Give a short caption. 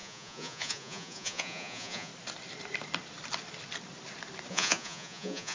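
Origami paper being folded and creased by hand: faint, irregular crinkling with crisp little clicks as the folds are pressed, a few sharper ones standing out.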